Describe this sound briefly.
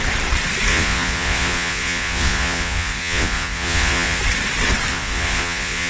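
Wind buffeting the microphone.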